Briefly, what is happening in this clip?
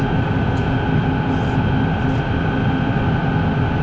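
Steady drone of a Case IH Magnum Rowtrac tractor heard from inside its closed cab as it pulls a sidedresser through the field at working speed.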